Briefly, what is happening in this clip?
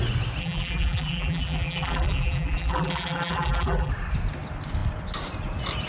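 Wooden 4x4 block knocking and scraping against the steel sawmill track as it is worked out from under the rail.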